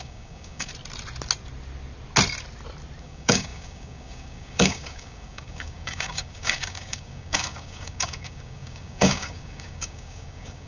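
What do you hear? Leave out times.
Knife strikes on a wooden cutting board, slicing vegetables.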